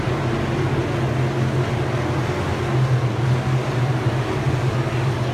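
Engines of dirt-track modified race cars running at speed around the oval, a steady, unbroken low drone.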